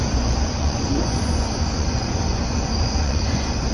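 Crickets chirping steadily in the night, a continuous high trill, over a faint low rumble.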